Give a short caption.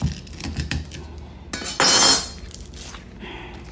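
Lemongrass pieces broken by hand and dropped into a volcanic stone mortar (molcajete) with ginger and garlic: scattered light knocks and clicks.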